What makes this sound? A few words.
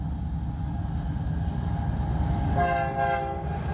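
freight train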